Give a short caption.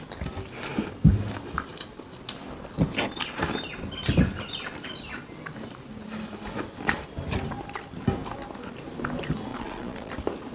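Two people chewing food close to the microphone while eating rice by hand from steel plates, with many irregular small clicks from their mouths and fingers.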